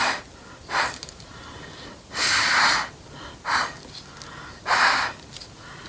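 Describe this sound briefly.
Someone blowing through a straw-like tube in repeated short and longer puffs, about fifteen of them at uneven intervals, to push wet acrylic pour paint outward across the surface.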